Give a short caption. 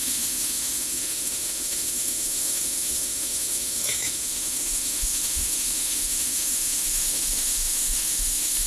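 Lamb chops and cubed potatoes sizzling steadily as they fry in a pan.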